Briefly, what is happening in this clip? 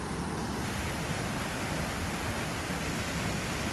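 Rushing water noise of a tall waterfall close by, steady throughout. Its tone changes abruptly several times.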